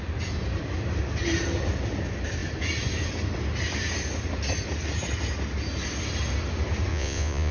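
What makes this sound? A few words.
freight train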